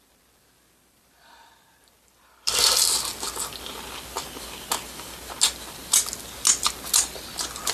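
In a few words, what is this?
cracker bag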